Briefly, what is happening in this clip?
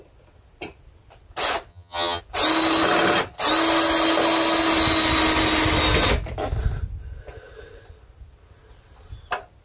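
Cordless drill driving deck screws into 2x6 lumber: a few short trigger pulses.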